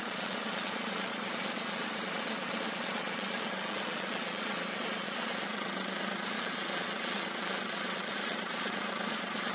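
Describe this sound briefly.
A John Deere tractor's diesel engine idling steadily.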